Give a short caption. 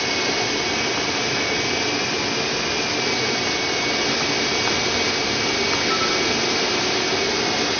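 Steady rush of airflow over a Speed Astir glider's canopy and airframe in gliding flight, with a thin steady high tone underneath.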